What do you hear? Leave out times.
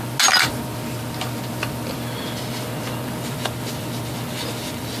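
Small metal battery terminals clattering against a clear plastic container as they are handled.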